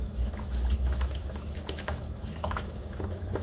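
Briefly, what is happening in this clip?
Thick creamy sauce stirred in a stainless skillet with a silicone spatula: soft wet squelching and simmering, with scattered light clicks and scrapes of the spatula on the pan. A low steady hum sits underneath.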